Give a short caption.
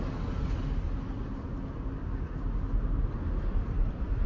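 Road traffic: cars passing by one after another, each swelling and fading, over a steady low rumble.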